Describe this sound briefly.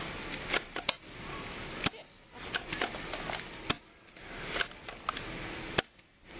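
Airsoft guns firing single shots: sharp snapping clicks, about a dozen, spaced irregularly.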